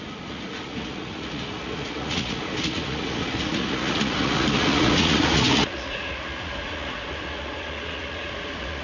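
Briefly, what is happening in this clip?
Electric commuter train running, heard from inside the carriage: a steady rumble with a faint hum.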